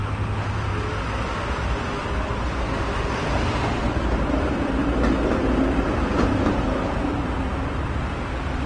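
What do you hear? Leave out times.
Car engines and road noise running steadily.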